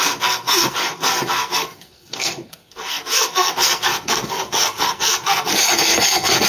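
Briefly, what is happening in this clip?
Shop-made bow saw with a blade salvaged from a broken bandsaw blade rough-cutting a wooden plane-tote blank, in steady back-and-forth strokes.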